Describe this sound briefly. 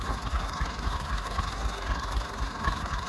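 Tractor engine running steadily, with a broad mechanical hiss over a low rumble.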